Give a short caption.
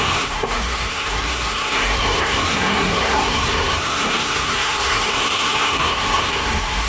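Large vertical band saw running and ripping wooden slabs: a steady whine over the noise of the blade cutting through timber, with occasional knocks as boards are handled.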